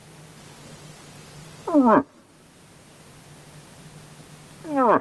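Hunter's moose call voiced through a cone-shaped calling horn: two short calls about three seconds apart, each falling sharply in pitch.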